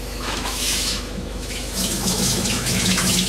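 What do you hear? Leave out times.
Kitchen tap running into a sink, a steady hiss of water that rises and falls a little as it splashes.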